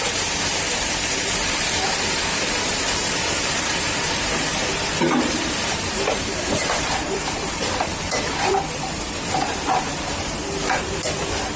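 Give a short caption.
Sliced celery and dried scallops sizzling in a wok with a steady frying hiss.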